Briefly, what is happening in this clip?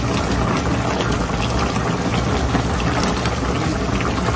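Chicken and broth bubbling at a steady simmer in a frying pan, with Japanese curry roux blocks melting in.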